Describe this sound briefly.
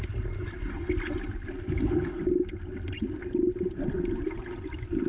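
Underwater sound picked up by an action camera in its waterproof housing just below the sea surface: muffled sloshing and gurgling of water with many small crackles and ticks.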